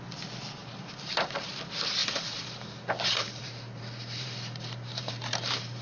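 Pages of a handmade paper junk journal being turned and handled: soft paper rustling with two sharp taps, about one and a half seconds in and again near three and a half seconds, over a low steady hum.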